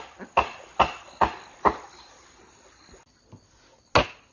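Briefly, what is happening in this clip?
Chopping with a blade on wood.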